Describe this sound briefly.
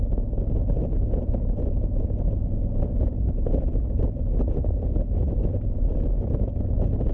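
Honda VTX1300C motorcycle riding at a steady speed.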